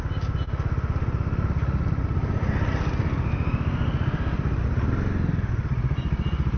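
Bajaj Dominar 400's single-cylinder engine running steadily as the bike is ridden, a fast, even beat of low firing pulses. It cuts off abruptly near the end.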